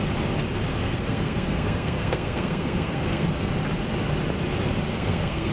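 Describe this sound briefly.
Steady, loud rush of airflow and engine noise in the flight deck of a Lufthansa Cargo MD-11F freighter on final approach.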